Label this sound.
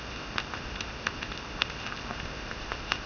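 clicks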